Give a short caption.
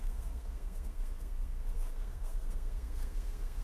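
Felt-tip pen writing on paper in short scratchy strokes, over a steady low hum.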